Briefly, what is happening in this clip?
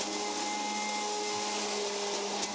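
Upright vacuum cleaner running on carpet with a steady motor hum.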